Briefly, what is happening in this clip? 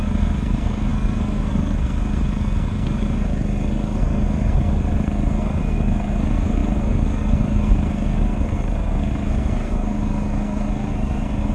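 A boat's engine running steadily with a low, even drone.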